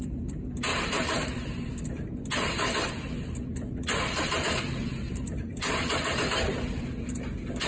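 Car starter cranking the engine in five short bursts of about one and a half to two seconds each, with brief pauses between them. The engine is being teased after an oil change: turned over on the key without letting it start.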